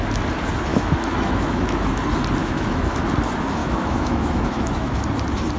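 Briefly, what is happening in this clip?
Street ambience heard while walking: steady road-traffic noise.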